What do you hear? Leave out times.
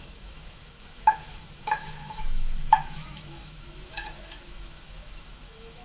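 Wooden spatula and frying pan knocking against a ceramic plate as crisp fried anchovies are scraped onto it: about ten sharp clinks that ring briefly, irregularly spaced.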